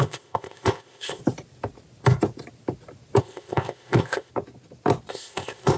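Bubbles of a silicone snail-shaped pop-it fidget toy being pressed in one after another: a string of short, sharp pops at about three a second, unevenly spaced.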